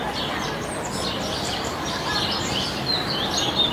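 Many small birds chirping and twittering in quick overlapping calls, over a steady hiss of outdoor ambience.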